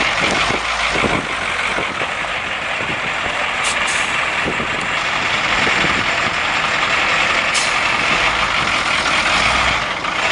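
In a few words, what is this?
truck engine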